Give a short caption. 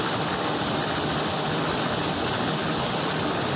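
Roll-fed paper printing press running, a loud, steady mechanical noise as the printed paper web feeds over its rollers.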